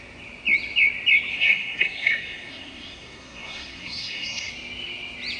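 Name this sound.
bird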